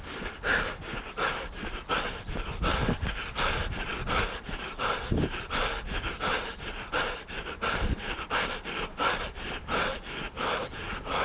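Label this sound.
running footsteps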